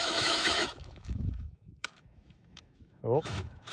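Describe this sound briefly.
A DeWalt drill spinning an ice auger, grinding through lake ice as it throws up chips.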